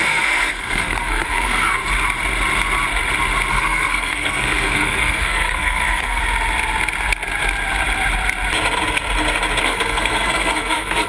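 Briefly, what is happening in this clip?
Dirt late model race car's V8 engine running hard, loud from inside the cockpit.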